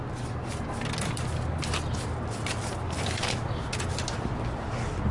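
Paper banknotes rustling as a handful is handled and dropped into an aluminium box: a faint scatter of light rustles and ticks, loudest about three seconds in.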